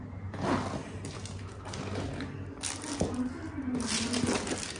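Plastic shrink-wrap on a boxed firecracker pack crinkling as the box is handled and moved, in several irregular bursts, with one sharp tap about three seconds in.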